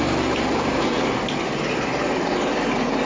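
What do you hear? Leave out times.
Close-up mouth sounds of gnawing and sucking at a stewed goat bone, with a few small clicks.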